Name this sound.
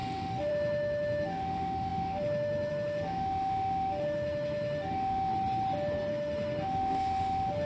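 level crossing alarm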